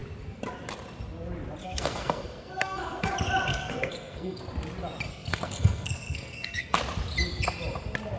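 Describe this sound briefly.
Badminton drill.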